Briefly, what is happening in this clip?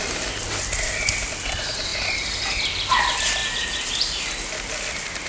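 Branches of a dense conifer bush rustling as a small dog clambers through them, with birds chirping in the background.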